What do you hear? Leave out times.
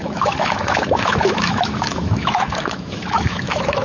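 Muddy water sloshing and splashing in a plastic basin as a toy truck is dipped and scrubbed by hand: irregular splashes with no steady rhythm.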